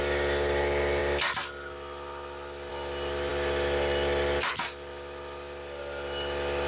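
Pneumatic 16-gauge finish nailer firing three times, about every two and a half seconds, each shot a sharp double snap as it drives a nail into pine board. A steady hum runs underneath.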